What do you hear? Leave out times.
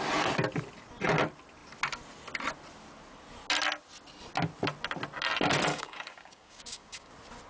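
Irregular knocks, clunks and short scrapes of a wooden sewing-machine carrying cover being handled and shifted about, with light metallic rattles from its fittings.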